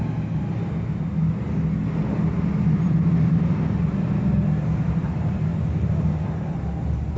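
Steady low background rumble, swelling slightly around the middle.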